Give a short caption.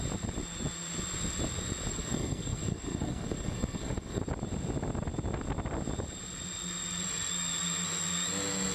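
Electric motors and propellers of a multirotor drone, heard from its onboard camera: a steady motor whine with high tones.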